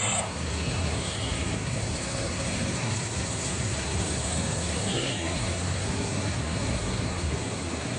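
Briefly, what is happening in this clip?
Steady road-traffic noise from a long queue of cars and trucks with their engines running. Short horn toots sound now and then, and one longer, lower horn note comes late on.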